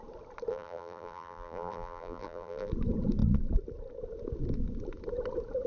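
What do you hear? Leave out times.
Muffled underwater sound heard through a submerged camera: gurgling, sloshing water with scattered small clicks and crackles and a faint steady high tone.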